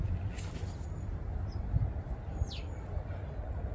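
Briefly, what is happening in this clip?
Starlings and pigeons at a garden suet feeder: scattered short, high chirps and whistles throughout.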